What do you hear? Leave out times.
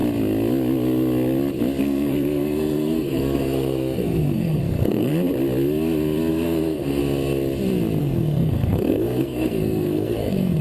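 Racing quad's engine heard from onboard under hard riding, its revs climbing and falling over and over as the rider opens and closes the throttle and shifts.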